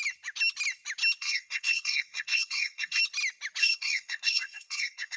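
Grey francolin calling: a loud, fast series of repeated shrill phrases, about one and a half a second, each with a steady high note and downward-sliding notes, stopping just before the end.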